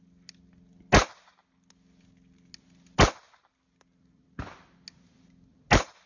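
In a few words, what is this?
pistol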